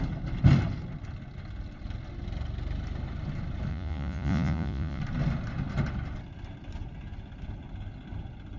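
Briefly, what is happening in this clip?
Farm tractor's diesel engine running under load while pulling a loaded tipping trolley.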